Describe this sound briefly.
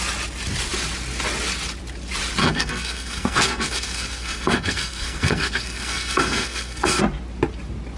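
Kitchen prep handling: wet cut kimchi scraped and pressed into a glass food container.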